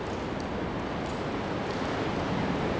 燕子洞, Lüdao Township - In a large cave inside
In a large cave inside
Zoom H2n MS +XY
Taitung County, Taiwan, 31 October, ~09:00